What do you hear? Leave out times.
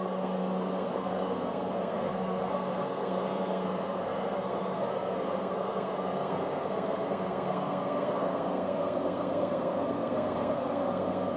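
Simulated diesel railcar engine sound for an HO-scale model railcar, running steadily as the railcar pulls away.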